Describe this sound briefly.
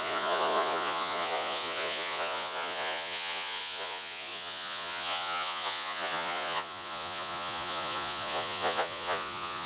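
CNC plasma cutter hissing as its torch cuts a thin metal sheet. It starts and stops in a quick string of short cuts.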